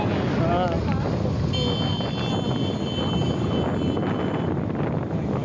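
Wind buffeting the microphone, with heavy rain and road noise, while moving across a bridge in a downpour. A steady high-pitched whine sounds from about one and a half seconds in until about four and a half seconds in.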